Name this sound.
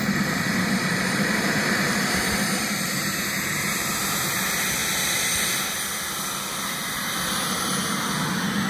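model jet turbine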